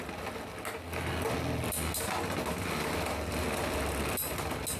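Two Beyblade X spinning tops whirring in a plastic stadium, with several sharp clacks as they collide.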